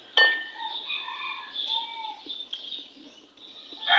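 A metal spoon clinks once against a bowl with a short ring, then faint bird chirps; near the end a rooster starts crowing, the loudest sound here.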